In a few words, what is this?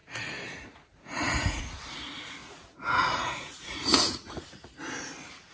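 breathing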